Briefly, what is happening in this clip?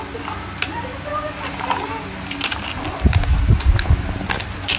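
Hard plastic clicking and tapping as a toy car-transporter truck and its small plastic police cars are handled.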